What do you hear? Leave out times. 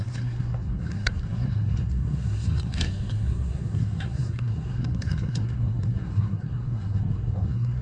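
A steady low hum with wind on the microphone aboard a small fishing boat, and a few scattered light clicks.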